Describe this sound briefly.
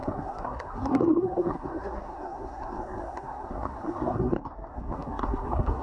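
Muffled underwater noise from a submerged camera: water rushing and gurgling around it.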